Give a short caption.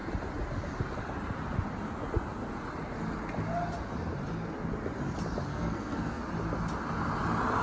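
Road traffic on a highway bridge: a steady rush of tyres and engines as cars and trucks pass close by.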